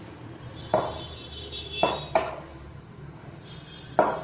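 A metal spoon clinking against a stainless steel mixing bowl while stirring a dry oat-flour mix: four sharp clinks, the bowl ringing briefly after some of them.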